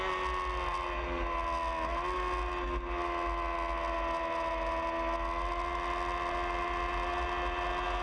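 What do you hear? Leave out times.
2003 Honda CBR600RR's inline-four engine running hard at high revs on track, its note climbing and falling with speed and breaking off sharply a few times as gears are changed. Wind rushes over the microphone underneath.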